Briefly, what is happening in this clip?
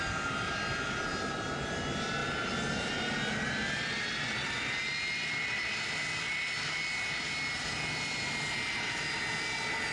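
Boeing C-32A (757-200) twin Pratt & Whitney PW2040 turbofans running loud with a high jet whine.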